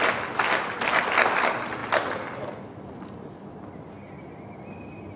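Scattered applause from a small crowd of spectators, dying away about two seconds in to a quiet, even background.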